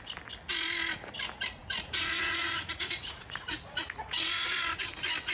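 Penned geese honking in alarm, a series of loud, harsh calls repeated every second or two, warning off a dog at the fence; the speaker calls them very upset.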